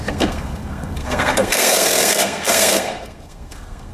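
Cordless impact wrench with a 10 mm socket on an extension hammering at a radiator support bolt in two short bursts, the second one cut off quickly: the tool's battery is dying in the cold.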